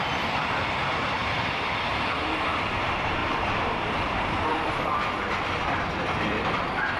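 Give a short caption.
Freight train wagons, a rake of steel-coil wagons, rolling steadily past close by: continuous loud wheel-on-rail noise with a slightly uneven rumble.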